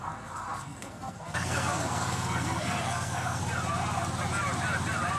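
Market chatter from people nearby; about one and a half seconds in, a steady low rumble of wind buffeting the microphone sets in abruptly and runs on under the voices.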